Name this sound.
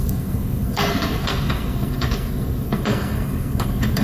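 ratcheting wrench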